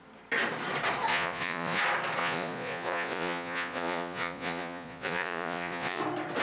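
Metal poker raking glowing coals in a steel fire box: repeated scraping and clanking of metal on metal and on coals, starting about half a second in.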